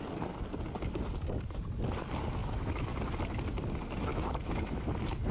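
Wind rushing over the camera microphone and mountain-bike tyres rolling over a rough dirt trail, with many short rattles and knocks from the bike as it rides over bumps on the descent.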